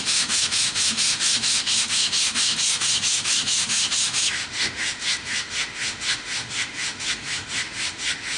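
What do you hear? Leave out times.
Sandpaper rubbed back and forth by hand on a weathered wooden coffee-grinder part, in quick, even strokes.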